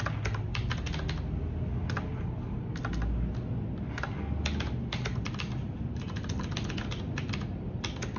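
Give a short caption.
Fast, continuous typing on a Qwerkywriter typewriter-style mechanical keyboard with round keycaps: a steady, dense stream of key clicks.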